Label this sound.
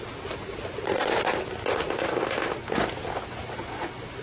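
handling noise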